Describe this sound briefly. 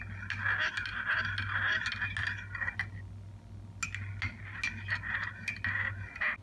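A teaspoon stirring black coffee in a white ceramic cup, scraping and clinking against the inside of the cup in two spells.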